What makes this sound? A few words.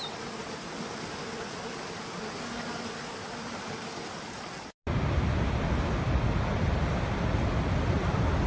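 waterfall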